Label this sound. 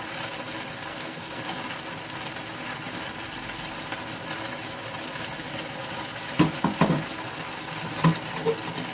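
frying oil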